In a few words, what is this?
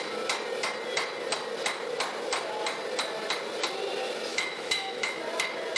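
hammer on anvil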